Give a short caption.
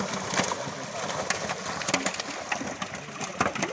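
Water splashing as a crowd of fish thrash in shallow water inside a drawn-in net, with hands working among them.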